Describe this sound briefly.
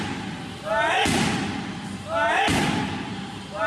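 Kicks and strikes smacking into Muay Thai pads, each hit with a short shouted call.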